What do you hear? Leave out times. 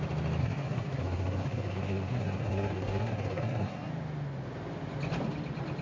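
John Deere 4450 limited pro stock pulling tractor's turbocharged diesel running at full throttle under load, with a high turbo whistle over it; the engine pitch dips and rises a few times mid-pull.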